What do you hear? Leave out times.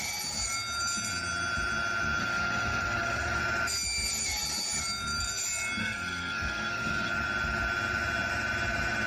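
Small benchtop table saw running with a steady high whine.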